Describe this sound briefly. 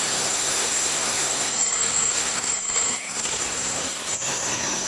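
Small turbojet engine on a test stand running at full throttle: a loud steady roar with a high-pitched turbine whine. Late on, the whine steps down in pitch as the engine eases back slightly.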